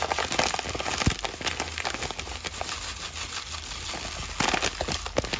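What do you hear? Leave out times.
Thin plastic bag crinkling continuously as desiccated coconut is shaken out of it.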